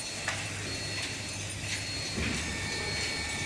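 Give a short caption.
Automatic plastic cutlery cutting and packing machinery running: a steady mechanical hum with a faint high whine, broken by a few sharp clicks from the moving parts.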